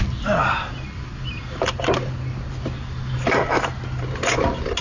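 Scattered metal clinks and knocks of a 727 automatic transmission's internal parts being handled and pulled out of the case during teardown, a few sharp knocks spread over several seconds.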